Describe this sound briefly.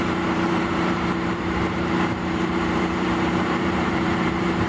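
Truck-mounted crane's diesel engine running steadily while the crane lifts a load.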